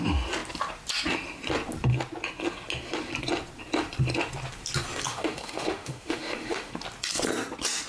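Close-up eating sounds of fufu and ogbono soup eaten by hand: repeated wet lip smacks and chewing, with fingers squishing in the soup on the plate.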